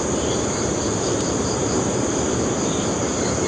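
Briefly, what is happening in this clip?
Steady dusk chorus of forest insects: a continuous high trill with a fast pulsing chirp beneath it, over an even low background hiss.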